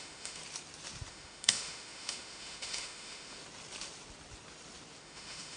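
Leaves rustling and branches creaking and cracking as a person climbs in a tree and pulls at the twigs, with a few sharp cracks, the loudest about one and a half seconds in and another half a second later.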